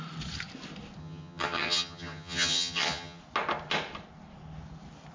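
Scattered light metallic clicks and knocks of a 3/8-inch ratchet and 17 mm socket being handled and fitted onto a cap on a Honda VTX 1300's final drive housing, over a faint steady hum.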